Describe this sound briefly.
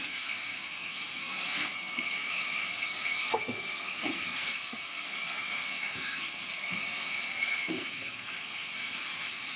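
Large vertical band saw running and cutting through a gnarled chunk of wood: a steady high whine under a hiss that swells in bursts as the blade bites.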